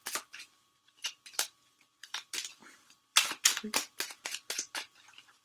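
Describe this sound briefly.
A deck of tarot cards shuffled by hand: a run of sharp card clicks and flicks in irregular bursts, with two short pauses.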